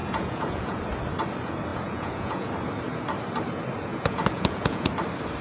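A clock ticking faintly about once a second, with a quick run of five or six sharper clicks about four seconds in.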